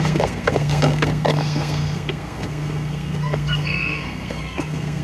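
Light clicks and taps of metal battery hardware as the side-post terminal and cable are handled, mostly in the first second and a half. Faint bird chirps follow, over a steady low hum.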